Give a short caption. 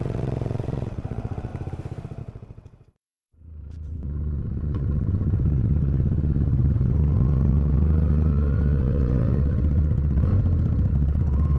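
Motorcycle ridden on the road, its engine running steadily under wind and road noise.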